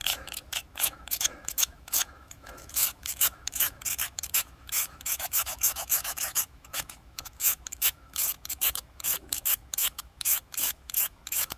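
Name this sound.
ferro rod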